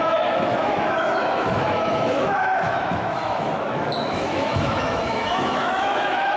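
A basketball bouncing on a gym's hardwood court during play, with irregular thuds under steady crowd voices and shouting that echo in the hall.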